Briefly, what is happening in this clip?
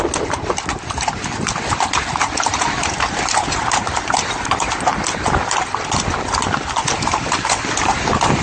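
Horses' hooves clip-clopping on a paved road, a dense run of hoofbeats throughout.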